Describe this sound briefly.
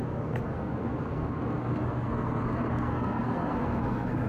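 Steady low mechanical hum under outdoor background noise, growing slowly louder over the stretch.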